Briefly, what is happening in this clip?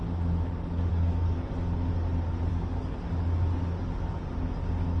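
Towboat's engines running steadily at cruising speed under the load of a boat on tow, a low drone with a steady rushing hiss of wind and water over it.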